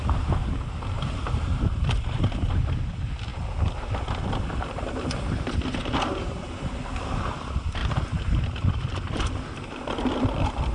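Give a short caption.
Wind buffeting the GoPro's microphone as a mountain bike descends a rocky dirt trail at speed, with a steady rumble of tyres on dirt and scattered sharp knocks and rattles as the bike hits rocks.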